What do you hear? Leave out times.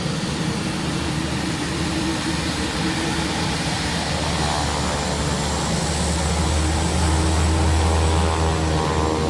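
Twin-turboprop aircraft taxiing, its engines and propellers running with a steady drone.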